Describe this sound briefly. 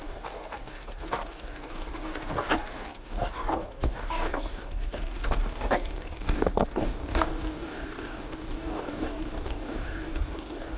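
Specialized Camber Comp 650b mountain bike rolling down a rocky dirt singletrack, with a steady hum from the moving bike and rattles and knocks as it rides over rocks.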